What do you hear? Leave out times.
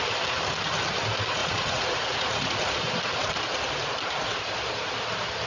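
Bemo model trains running on the layout's track: a steady whirring rumble of motors and wheels with rapid clicking over the rail joints.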